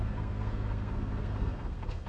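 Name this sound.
boat engine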